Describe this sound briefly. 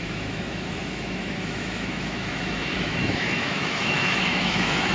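Jet engine noise from a Cessna Citation Latitude's twin turbofans, a steady high whine over a broad rumble.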